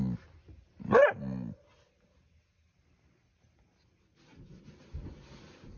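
A dog barking twice near the start, the barks about a second apart, followed by quiet with a few faint knocks.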